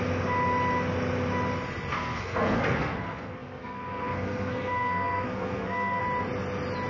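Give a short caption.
Excavator's diesel engine running steadily under load.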